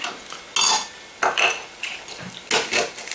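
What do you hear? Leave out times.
Rice cracker snack and its packaging being handled: four or five sharp clicks and clatters of hard pieces.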